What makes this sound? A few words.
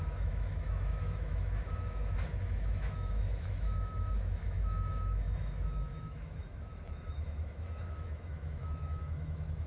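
diesel locomotive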